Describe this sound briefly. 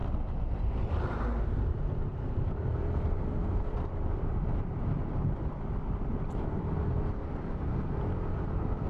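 Steady wind rush on the rider's microphone while riding a Yamaha NMAX 155 scooter, with the scooter's engine running faintly beneath it.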